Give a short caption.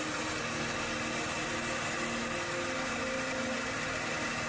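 A machine engine running steadily, with a continuous noisy whir over it and no let-up.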